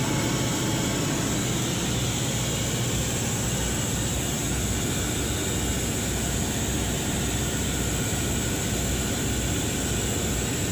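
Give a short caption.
Caterpillar XQ1475 generator set running steadily under full load, about 1480 kW at 100%, with a steady high whine over the engine's rumble.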